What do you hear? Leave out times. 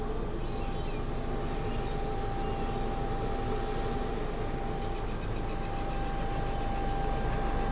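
Steady drone of airport apron machinery with a constant mid-pitched whine, from a parked airliner's running APU and a refuelling truck alongside.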